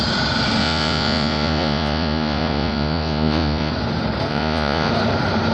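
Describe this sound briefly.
Steady engine and road noise inside a moving bus, with a low hum.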